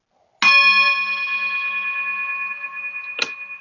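A metal chime struck once, ringing with several clear overtones that fade slowly over about three seconds, with a short tap just before it dies away.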